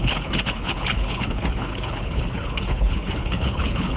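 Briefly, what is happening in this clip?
Automatic car wash heard from inside the car: water and soapy foam drumming on the roof and windows like heavy rain, with the wash's cloth strips and brushes scrubbing over the glass and a low rumble underneath.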